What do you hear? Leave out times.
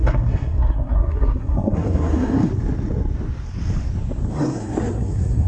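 Wind rushing over a GoPro's microphone while snowboarding downhill.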